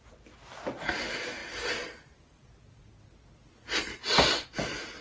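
Soft breathing: one long audible breath out about a second in, then a few short breathy puffs through the nose near the end.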